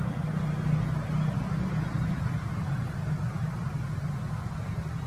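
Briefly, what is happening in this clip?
Steady low rumble.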